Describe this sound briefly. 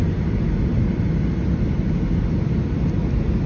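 Steady deep rumble inside the cabin of a Boeing 737-800 on final approach: its CFM56 turbofan engines and the airflow over the wing with flaps extended, with a faint steady whine above it.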